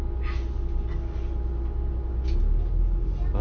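Electron city bus running in slow traffic, heard from the driver's cab: a steady low rumble with a faint steady hum, two short hisses, and a rising note near the end as the bus pulls forward.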